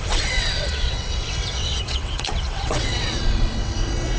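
A sharp, loud click about halfway through as a baitcasting reel is cranked to retrieve a topwater buzz toad, with a low steady hum from the reel in the second half. Short falling bird chirps are heard faintly.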